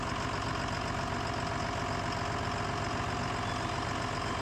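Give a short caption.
A John Deere loader tractor's diesel engine running steadily, heard from the operator's seat.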